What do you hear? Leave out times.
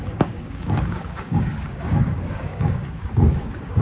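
Hands crushing and squeezing chunks of reformed gym chalk into powder.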